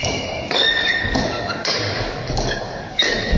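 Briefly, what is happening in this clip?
Table tennis rally: the ball clicking off bats and table in a quick back-and-forth, with sports shoes squeaking on the hall floor as the players move.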